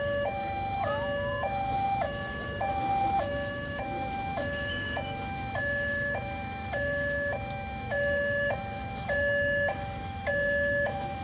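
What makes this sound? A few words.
level crossing alarm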